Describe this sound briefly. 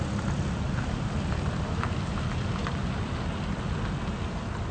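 Slow road traffic: cars, a box truck and a moped moving through a roundabout, their engines and tyres making a steady low rumble.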